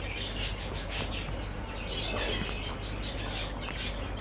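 Close-up chewing of rice and dal with wet mouth clicks and smacks, and the squish of fingers mixing dal-soaked rice on a plate.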